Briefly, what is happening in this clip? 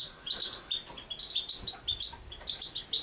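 Female European goldfinch chattering.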